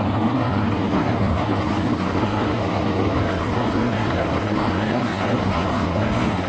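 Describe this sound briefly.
Montreal metro train running on its rubber tyres through the tunnel, heard from inside the car: a loud, steady rumble with a constant hum underneath.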